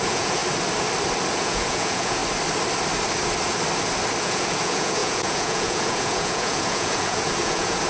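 Creek water rushing over boulders and small cascades: a steady, even rush that cuts in abruptly at the very start and holds constant throughout.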